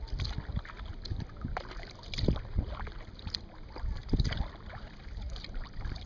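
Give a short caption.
Kayak paddling: the paddle blades dipping and splashing in the lake water in a steady, even rhythm. Wind buffets the microphone throughout.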